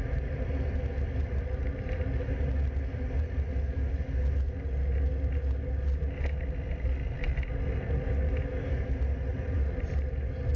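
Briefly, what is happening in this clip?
Steady, loud wind rumble on the microphone of a handlebar-mounted camera on a moving road bike, mixed with road and tyre noise.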